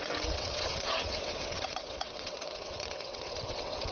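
Chopped onions and green chillies frying in oil in a pan, a steady sizzle, with a metal spoon scraping across the pan a few times in the first half.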